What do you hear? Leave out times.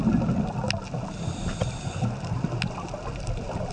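Scuba diver breathing through a regulator underwater.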